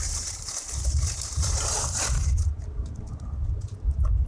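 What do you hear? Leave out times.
Plastic-gloved hand mixing and squeezing moist grated coconut and glutinous rice flour dough in a stainless steel bowl.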